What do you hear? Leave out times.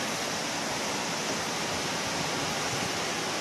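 Steady hiss of falling rain, even and unbroken.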